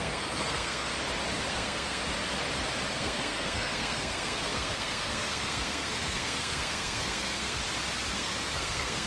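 Waterfall heard close up: water falling with force down a rock face, a steady, dense rush that does not let up.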